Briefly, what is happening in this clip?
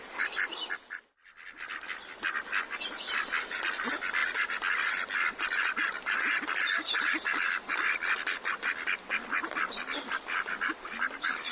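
A flock of ducks calling and quacking.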